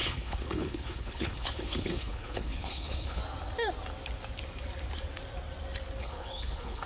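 Steady high-pitched insect drone over a constant low rumble, with scattered soft clicks and one short falling call about three and a half seconds in.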